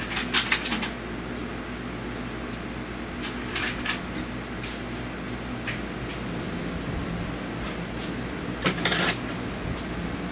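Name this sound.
metal tools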